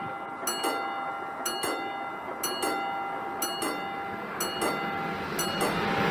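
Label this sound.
bell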